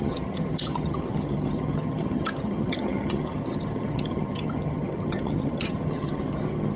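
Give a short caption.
Close-up eating sounds: chewing rice and chicken curry with wet, squishy mouth noises.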